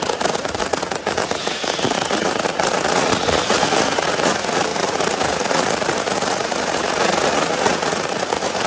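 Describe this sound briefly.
Aerial fireworks display going off densely: a continuous crackle of rapid pops and bangs.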